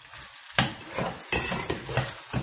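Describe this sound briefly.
Fried rice sizzling in a frying pan as a metal spoon stirs it, knocking and scraping against the pan several times.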